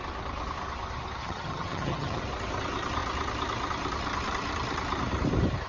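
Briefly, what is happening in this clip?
Heavy truck's diesel engine idling steadily.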